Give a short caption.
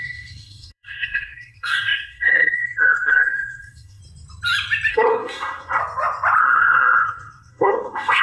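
White-rumped shama singing loudly.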